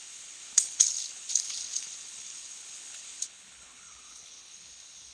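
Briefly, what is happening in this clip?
Forest ambience.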